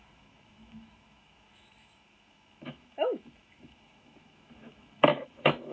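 Two sharp clinks about half a second apart near the end, metal drinking straws knocking together inside a small cloth pouch as it is handled and opened. Before them there is only quiet handling.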